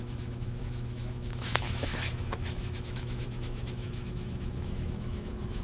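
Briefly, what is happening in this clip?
Desktop laminator running faintly: a steady low hum from its rollers as a sheet feeds through, with light rubbing of the paper.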